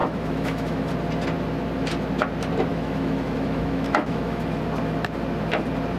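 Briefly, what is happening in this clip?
Scattered small clicks and taps of screws and cross dowels being handled and fitted into an aluminium rail on a wooden frame, over a steady electrical-sounding hum.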